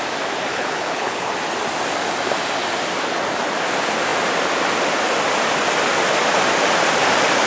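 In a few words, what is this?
waterfall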